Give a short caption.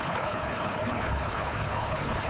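International MaxxForce DT diesel engine of a digger derrick truck running steadily.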